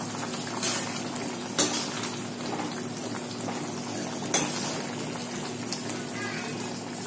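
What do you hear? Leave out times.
Curry gravy simmering and bubbling in a pan on a gas stove, with a few sharp clicks of a metal spoon knocking against the pan as it is stirred.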